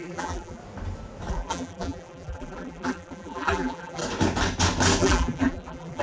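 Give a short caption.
Irregular plastic clicks, knocks and rattles as cable clips are worked onto the tubular handle of an artificial-grass vacuum-brush during assembly.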